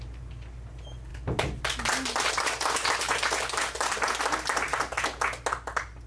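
Audience applauding, starting about a second in and thinning to a few last claps before stopping.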